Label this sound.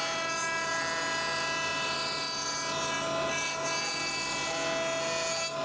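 router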